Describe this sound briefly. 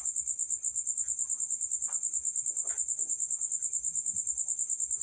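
Crickets trilling in a steady, high-pitched, rapidly pulsing chorus. Faint scattered clicks and rustles come from rabbits feeding at a pellet ring on straw bedding.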